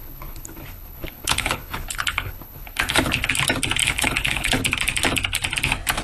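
Typing on a computer keyboard: a few light keystrokes at first, then a fast, steady run of key clicks from about a second in, busiest in the second half.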